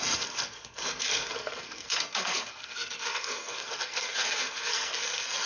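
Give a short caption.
Hydroton expanded clay pebbles rustling and clicking against each other as a hand scoops a hollow in them.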